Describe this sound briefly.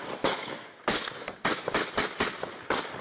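Rapid gunfire: dozens of shots fired in quick succession, in runs with short breaks, each shot ringing on briefly.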